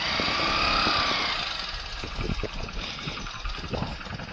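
Small commuter motorcycle engine running as the bike pulls away and rides slowly, heard from the rider's seat with road rumble and wind.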